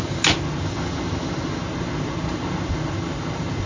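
A single sharp click from the control panel about half a second in, just after a fainter click, over a faint steady low hum.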